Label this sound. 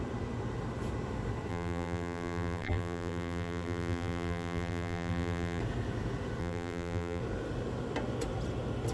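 pressure canner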